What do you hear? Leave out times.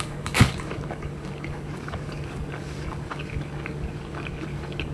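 Close-up chewing of fried dim sum.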